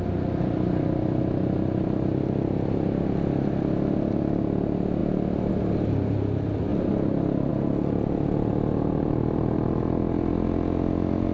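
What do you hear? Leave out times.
Honda CBR150R single-cylinder motorcycle engine running under way, its pitch drifting gently up and down with the throttle.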